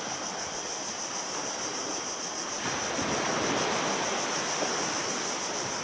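Surf washing steadily on a sandy beach, swelling louder about two and a half seconds in as a wave comes in, with a steady high hiss above it.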